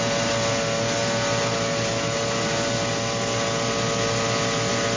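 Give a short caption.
Anderson Exxact Plus CNC router's spindle running with a steady whine of several tones over a loud, steady rushing machine noise.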